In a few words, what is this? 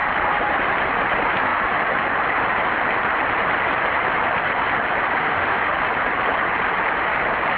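applause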